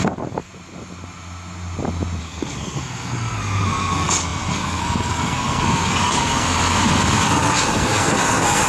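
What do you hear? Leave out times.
Class 142 Pacer diesel multiple unit train pulling away under power.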